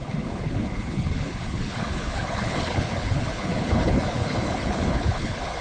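Sea surf washing and foaming over rocks, the hiss of the wash growing fuller about two seconds in as a wave surges through, with wind rumbling on the microphone.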